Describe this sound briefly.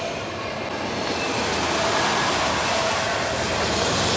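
Freight train of enclosed autorack cars rolling past: a steady rumble and clatter of steel wheels on rail, swelling and easing in waves, with thin high squealing tones from the wheels running through it.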